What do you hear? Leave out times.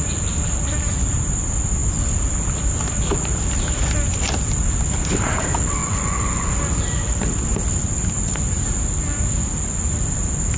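Steady, high-pitched drone of an insect chorus held on one pitch, with a few short clicks scattered through it.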